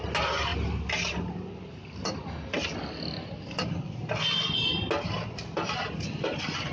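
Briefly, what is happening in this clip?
A steel dish scraping thick bhaji across a large flat metal tawa griddle and knocking against the griddle and the rim of a steel pot. It comes as a string of sharp metallic clicks and knocks between rough scrapes.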